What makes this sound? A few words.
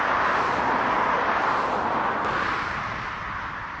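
vehicle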